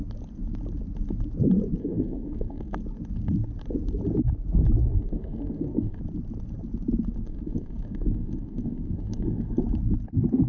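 Muffled underwater sound picked up by a camera below the surface: a low rumbling wash of moving water with irregular louder surges and faint scattered clicks.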